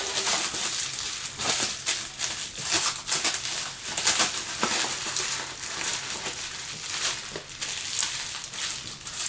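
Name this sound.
bubble wrap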